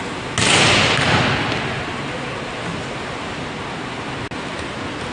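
A volleyball being spiked: one sharp smack of the ball about half a second in, ringing on in the echo of a large gym hall, then steady hall hiss.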